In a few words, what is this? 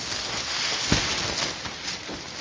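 spray paint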